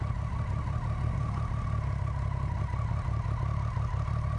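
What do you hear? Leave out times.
Motorcycle engine running at low speed beneath the rider.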